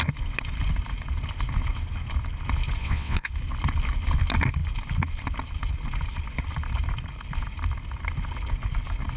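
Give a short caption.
Mountain bike descending rough, rocky singletrack, heard through a bike-mounted GoPro.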